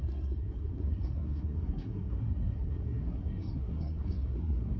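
Steady low rumble of a Kyushu Shinkansen 800 Series train running, heard inside the passenger cabin, with a faint steady hum over it. A few light ticks come through as the lid of a bento box is lifted off.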